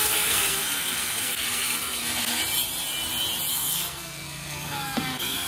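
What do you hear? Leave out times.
Electric angle grinder with a cutoff disc cutting through a steel ball bearing held in a vise.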